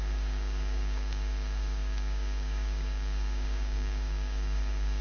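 Steady low electrical mains hum with evenly spaced overtones, and a few faint handling sounds about three and a half seconds in as the toy ball is turned in the hands.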